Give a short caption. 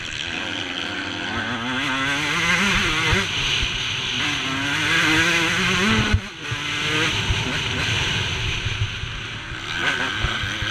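Motocross bike engine revving hard, its pitch climbing and dropping again and again as the rider accelerates through the gears and eases off, heard from the rider's helmet camera.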